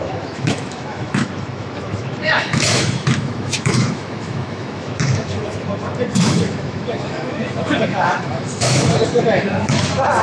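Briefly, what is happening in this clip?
A basketball bouncing on an outdoor hard court, heard as scattered sharp knocks, amid background chatter from players and spectators.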